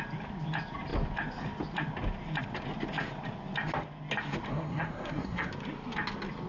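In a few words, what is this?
ticking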